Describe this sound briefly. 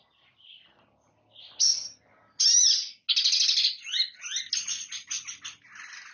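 Caged male olive-backed sunbird singing: sharp, high-pitched chirps and twittering phrases broken by pauses.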